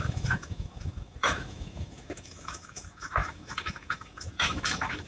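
Metal spoon stirring a thick paste in a glass bowl: a few faint, sharp clicks and scrapes of the spoon against the glass, with quiet in between.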